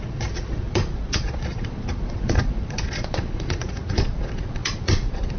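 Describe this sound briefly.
Offset diamond pick and tension wrench working the pins of an Arrow six-pin rim cylinder: irregular small metallic clicks and ticks as the pick runs over the pins, feeling for binding ones.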